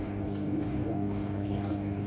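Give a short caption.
Aquarium filter or air-pump motor humming steadily, with water trickling and faint dripping ticks over the hum.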